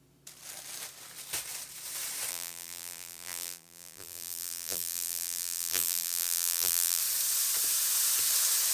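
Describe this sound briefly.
Frozen thin-sliced beef brisket (chadolbagi) frying in a nonstick pan and turned with tongs.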